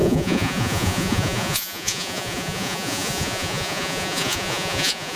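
A 5.5 mm Edgun Matador R3M PCP air rifle fires one shot about two seconds in, a single sharp crack. Two lighter clicks follow near the end. Strong wind buffets the microphone in the first seconds and eases after the shot.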